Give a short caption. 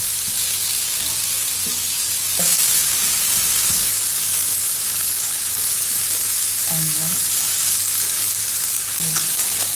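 Bitter melon slices frying in hot oil in a pan.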